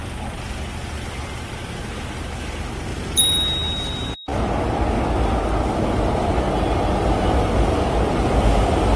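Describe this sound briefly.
Steady low rumble of city street traffic.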